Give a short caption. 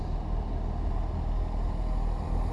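Great Western Railway Networker Turbo diesel multiple unit moving slowly past along the platform.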